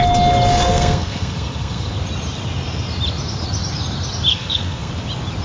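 The lower second note of a two-tone doorbell chime rings on and dies away about a second in. Then there is quiet outdoor background with a few faint bird chirps.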